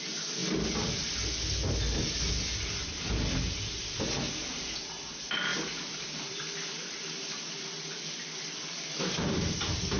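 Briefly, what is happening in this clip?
Dishes and pots knocking and clattering at a kitchen sink.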